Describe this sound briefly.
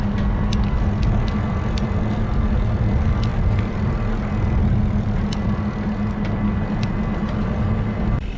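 Riding noise from a camera on a moving mountain bike: wind rushing over the microphone and tyres rolling on tarmac.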